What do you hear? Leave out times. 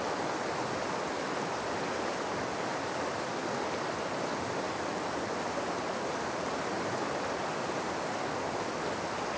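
Steady rush of a shallow, rocky river running over riffles.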